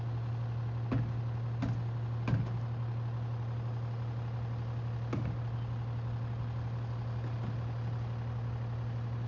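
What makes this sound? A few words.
garbage truck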